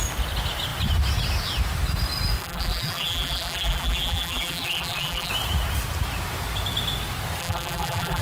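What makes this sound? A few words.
wind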